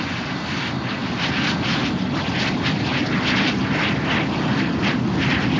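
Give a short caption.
Jet airliner engines running at high power: a steady, loud noise.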